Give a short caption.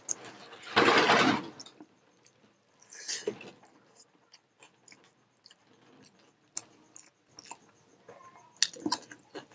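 A person chewing mouthfuls of rice and egg curry eaten by hand, with many small wet clicks throughout and the rice being mixed by hand in a steel plate.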